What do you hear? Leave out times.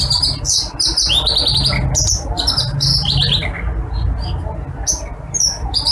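A caged branjangan apung (titimplik), a small rice-field songbird, singing rapid runs of short, high chirps and trills.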